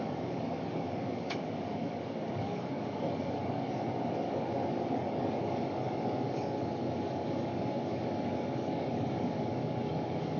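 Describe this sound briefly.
Bus engine and road noise while the bus is driving: a steady low drone that keeps on without breaks.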